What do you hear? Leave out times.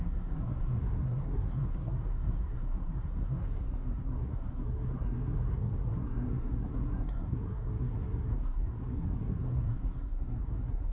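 Porsche 944 S2's 3.0-litre four-cylinder engine heard from inside the cabin, accelerating hard up through the gears.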